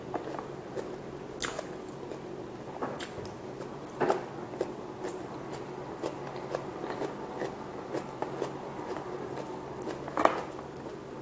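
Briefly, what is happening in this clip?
Close-up eating sounds.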